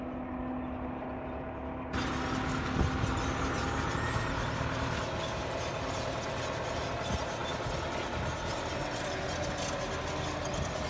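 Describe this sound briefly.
Tractor engine running steadily as it pulls a grain drill sowing through a field, with a few light knocks from the drill.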